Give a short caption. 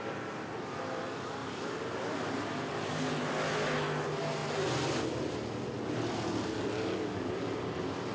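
A pack of street stock dirt-track cars at racing speed, their V8 engines revving hard.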